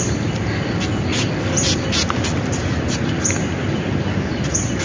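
Several short hissing spritzes from a small pump spray bottle of mosquito repellent, bunched close together, with a bird's high, falling chirps a few times behind them.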